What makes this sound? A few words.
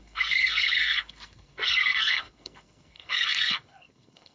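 fishing reel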